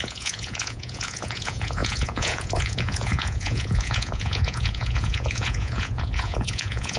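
Young puppies lapping and smacking wet puppy mush from a stainless steel ring-shaped feeding pan: a faint, fast run of small wet clicks and slurps.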